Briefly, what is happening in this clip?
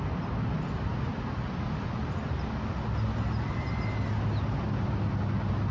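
Steady low rumble of road traffic, with a few faint high chirps.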